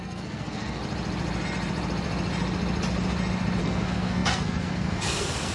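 Norfolk Southern GE AC44C6M diesel-electric locomotive passing close by, growing louder with a steady low engine drone. Near the end the drone gives way to a rush of wheel-on-rail noise as tank cars roll past.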